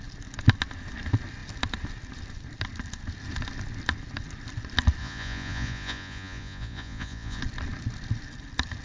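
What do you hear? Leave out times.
Telemark skis running fast through bumpy fresh snow: a steady hiss of snow under the skis, broken by many sharp knocks and clicks as they hit the lumps.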